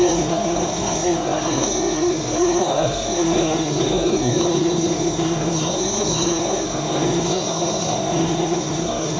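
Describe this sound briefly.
CNC router spindle running at high speed with a steady high whine over the rush of its dust extraction, drilling rows of holes in copper-clad board.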